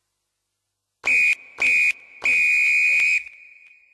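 A whistle blown three times, two short blasts and then one longer blast, each at the same steady high pitch.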